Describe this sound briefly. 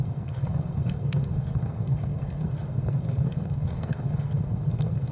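Fire crackling: a steady low rumble with scattered sharp pops at irregular moments.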